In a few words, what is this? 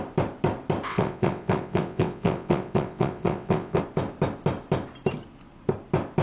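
mallet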